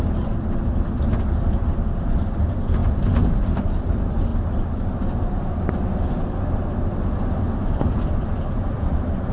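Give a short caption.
Hino RG coach's engine and road noise heard from inside the cabin while driving: a steady low rumble.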